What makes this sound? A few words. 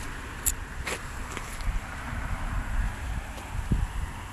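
ambient noise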